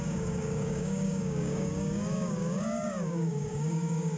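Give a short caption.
FPV racing quadcopter's brushless motors and propellers whining in flight, the pitch rising and falling with the throttle.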